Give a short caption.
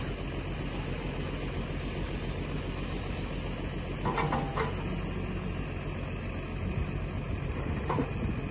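Farm tractor engine running steadily at idle.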